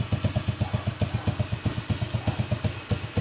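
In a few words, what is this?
motorcycle engine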